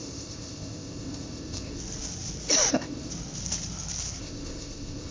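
A golden retriever gives a single short bark about two and a half seconds in, during play.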